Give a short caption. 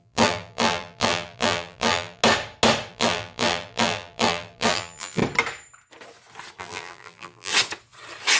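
A hammer striking a carbon-steel knife blade whose edge is set on a metal rod on an anvil.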